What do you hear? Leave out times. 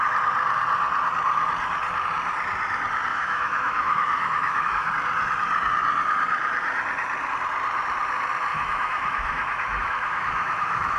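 HO scale model train running along the track, heard up close from a camera riding on it: a steady motor-and-gear whine with wheel-on-rail rattle, the pitch wavering slightly.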